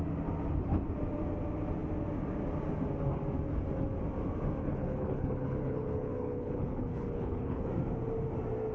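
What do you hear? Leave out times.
Running sound of a JR West 201-series chopper-controlled electric train's motor car. The motor whine falls slowly and steadily in pitch as the train slows, over continuous wheel and rail rumble.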